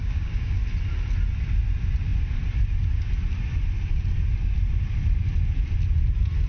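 Car driving over a cobbled stone road: a loud, steady low rumble of tyres and engine.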